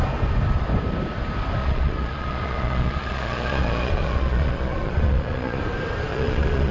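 Open-top double-decker bus on the move, heard from its open upper deck: a steady engine rumble with faint whining tones above it.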